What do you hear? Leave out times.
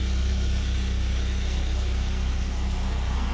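1990 Isuzu Impulse XS's four-cylinder engine idling steadily.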